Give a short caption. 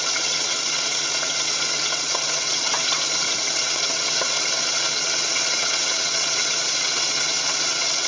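Salmon sizzling steadily as it fries slowly in a covered pan over medium heat, a constant hiss with a steady hum beneath it. A few light clinks of a spoon on a plate.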